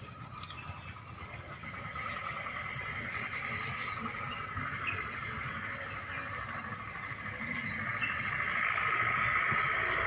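Insects calling, likely crickets: a high pulsed chirp repeats about once a second over a continuous lower buzz that swells toward the end.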